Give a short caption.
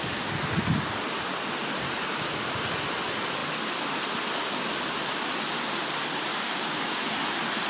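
A small waterfall spilling down a moss-covered rock face.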